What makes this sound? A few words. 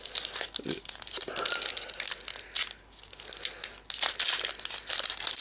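foil wrapper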